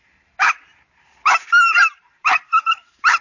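A five-and-a-half-month-old Belgian Malinois puppy barking over and over, about six barks, one longer and higher-pitched near the middle, while held back by its harness in bite-work training.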